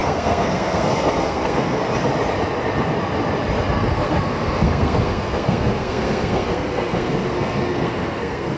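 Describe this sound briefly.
A JR electric multiple-unit passenger train rolls past close below, with dense wheel-on-rail rumble, rail-joint clatter and a whine that slowly falls in pitch.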